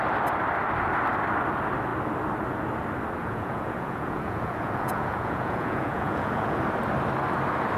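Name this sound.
engine noise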